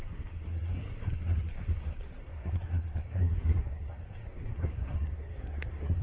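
Steady low rumble of a moving passenger train heard from inside a sleeper carriage, with a few faint clicks.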